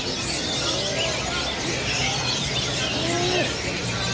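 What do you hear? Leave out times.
Many orange-headed thrushes singing at once in a contest: a dense, unbroken tangle of quick whistled phrases and chirps, with a murmur of human voices underneath.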